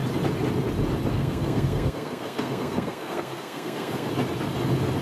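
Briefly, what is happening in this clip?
Inside the cab of Everett Railroad 2-6-0 steam locomotive No. 11 as it runs along the line: a steady rumble and rattle of the locomotive and its wheels on the rails.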